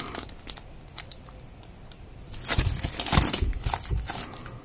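Extra packaging around a vinyl record crinkling and tearing as it is opened by hand: a few light ticks, then a louder stretch of rustling and tearing from about halfway through.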